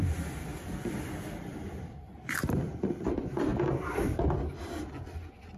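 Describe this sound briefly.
A large thin board sheet being handled and shifted in a cramped boat interior: irregular wooden knocks, thumps and rubbing as it bumps against the woodwork and hull.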